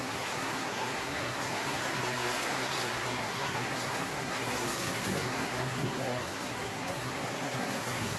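Steady rain falling on wet ground and puddles, with scattered drops ticking, and a brief low thump right at the end.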